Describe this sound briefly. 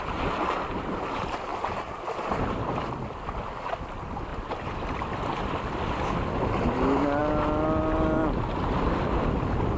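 Sea wind buffeting the microphone over waves washing on the shore, a steady, gusting noise. Late on, a brief rising call with a clear pitch stands out over it.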